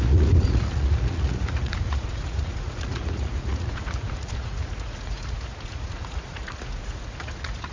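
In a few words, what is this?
thunderstorm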